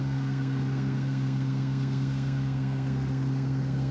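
Boat motor running at a steady cruising speed, an even low hum with water and wind rushing past the moving hull.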